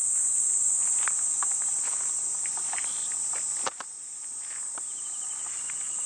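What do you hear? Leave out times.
A steady, high-pitched chorus of summer insects, with irregular footsteps of someone walking over grass and dirt.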